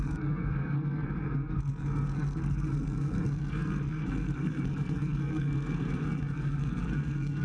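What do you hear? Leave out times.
Wind rushing over the microphone of a camera mounted on a road bike moving at speed, a steady low rumble with tyre noise from the road.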